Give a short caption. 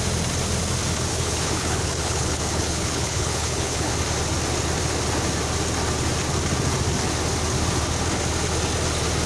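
Deluxe threshing machine running steadily: an even, dense rushing noise over a low hum, as threshed soybeans stream from its outlet.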